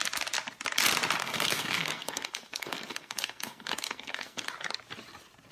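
A plastic bag of mozzarella cheese crinkling as it is handled. It is loudest about a second in and dies away toward the end.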